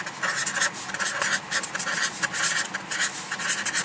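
Marker pen writing on paper: a quick run of short scratchy strokes with brief gaps between them.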